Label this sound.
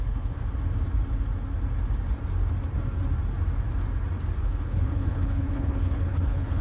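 vehicle interior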